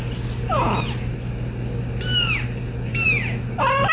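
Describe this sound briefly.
Very young kittens mewing.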